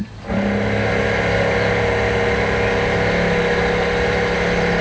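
Radio-controlled container-ship model's electric drive motor running at a steady pitch, a steady hum with light water wash, picked up by a camera mounted on the hull. The sound drops out briefly just after the start, then runs on evenly.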